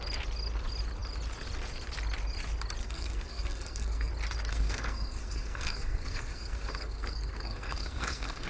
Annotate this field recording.
unfolded book, attached to the vineyard wires, wind playing them, another scroll lying in high grass